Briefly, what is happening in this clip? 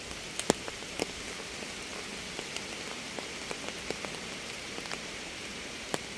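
Rain falling steadily: a soft hiss with separate drops heard as sharp ticks.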